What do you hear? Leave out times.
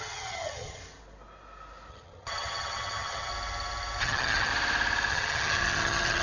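Wood lathe spinning a large wooden disc while a turning tool scrapes its face.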